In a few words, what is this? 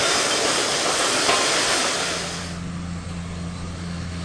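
diesel locomotive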